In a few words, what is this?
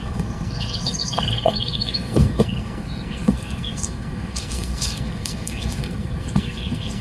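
birds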